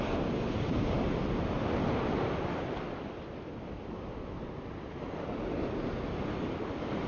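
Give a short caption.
Rough surf breaking on a beach.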